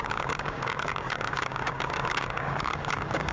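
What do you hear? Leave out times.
Steady wind noise buffeting the microphone of a bicycle-mounted camera while riding along a road, with tyre and traffic noise.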